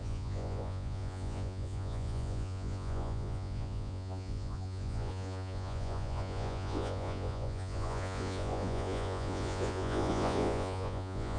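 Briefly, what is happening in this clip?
Seawater lapping and trickling against shore rocks.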